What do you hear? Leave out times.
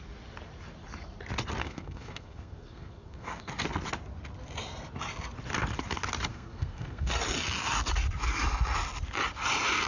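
Knife blade slicing through a sheet of slightly damp lined notebook paper.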